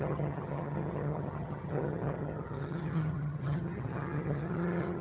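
Race car engines running in the distance as cars drive through a hairpin. One engine note rises steadily in the second half as a car accelerates out of the corner.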